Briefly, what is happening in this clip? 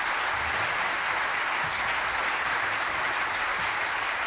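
Concert hall audience applauding after a wind band performance.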